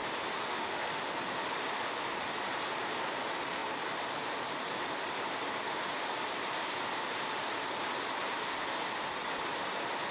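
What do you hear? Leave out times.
Torrential rain pouring down onto pavement and parked cars: a loud, steady hiss that does not let up.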